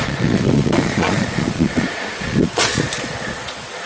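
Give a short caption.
Scattered sharp knocks and clicks with shuffling noise in between, from someone moving about and handling things inside a stripped, rusted bus body.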